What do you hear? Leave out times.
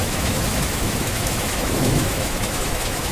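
Heavy rain pouring steadily.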